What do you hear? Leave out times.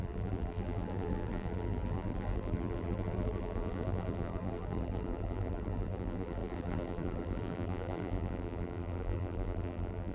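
New York City subway train pulling out of the station: a rising motor whine as it picks up speed over heavy rumble.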